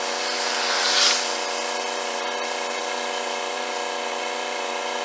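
Small electric air compressor of a truck's air-ride suspension running steadily, a buzzing whine that stays on one pitch, inflating the air bags.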